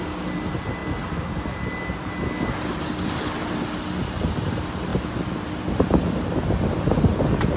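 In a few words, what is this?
car wash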